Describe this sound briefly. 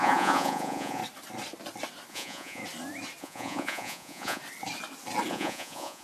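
Staffordshire bull terriers growling in play as they bite, tug and hang from a rubber tyre swing. The growls come in several long stretches, with short knocks and scuffs in between.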